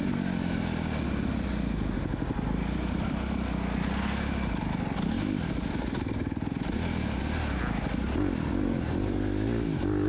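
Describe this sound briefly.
Motocross bike engine heard from on the bike, revving up and dropping back again and again as the rider works the throttle and gears.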